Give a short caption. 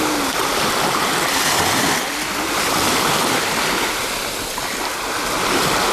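Calm sea water washing steadily in the shallows, with wind rumbling on the microphone.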